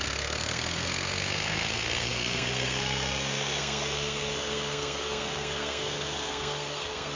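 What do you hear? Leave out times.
Two tractors' diesel engines running hard under full load, a Mahindra Arjun 605 and a Sonalika pulling against each other in a chained tug-of-war.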